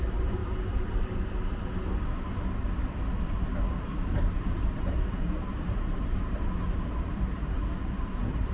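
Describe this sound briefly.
Steady low rumble of the Sunrise Express, a 285 series electric sleeper train, running, heard from inside the carriage with a few faint steady hum tones over it.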